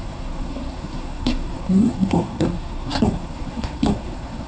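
Plastic squeeze bottle of cajeta being squeezed, giving a handful of short clicks and a brief squelch about two seconds in as the thick caramel and air are pushed out of the nozzle.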